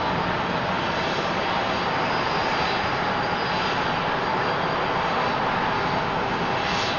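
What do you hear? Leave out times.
Airbus A350 jet airliner taxiing, its Rolls-Royce Trent XWB engines at low taxi power: a steady rush of jet noise with a faint whine.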